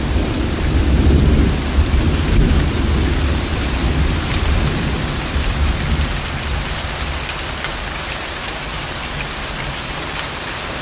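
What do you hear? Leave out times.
Thunder rumbling on a phone microphone: low rolls early on ease off.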